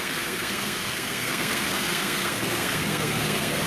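Water of the Armada Sundial Fountain splashing steadily as it spills over the rim of the tiered basin into the pool below.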